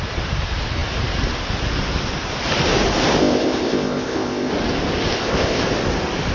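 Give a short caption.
Surf breaking and washing through rounded boulders on a rocky shore, with wind buffeting the microphone as a steady low rumble.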